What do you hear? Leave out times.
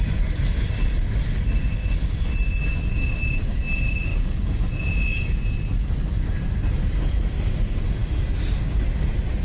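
Freight train cars rolling past, a steady heavy rumble of wheels on rail.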